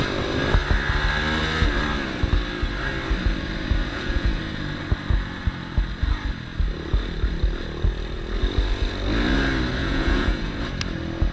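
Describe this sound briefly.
Dirt bike engine pulling hard and easing off, over and over.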